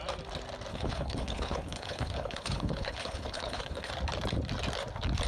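Hooves of a group of horses clip-clopping on an asphalt road: many overlapping, irregular clatters.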